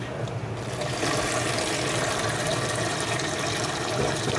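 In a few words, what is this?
pouring water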